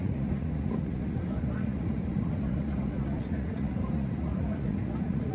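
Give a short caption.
Steady, loud drone inside a parked Airbus A321 cabin: a low hum holding a few steady tones, with faint passenger chatter underneath.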